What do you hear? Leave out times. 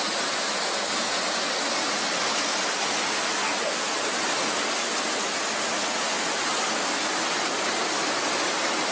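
Small waterfall pouring over rock into a pool: a steady, loud rush of water that holds level throughout.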